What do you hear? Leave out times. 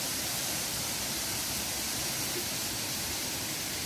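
A waterfall's falling water, a steady, even rushing noise.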